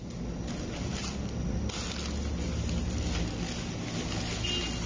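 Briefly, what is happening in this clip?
Plastic bag rustling and crinkling close to the microphone, in uneven crackly surges.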